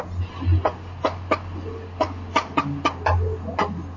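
Chalk writing on a chalkboard: about ten short, irregular taps and clicks as the chalk strikes and strokes the board.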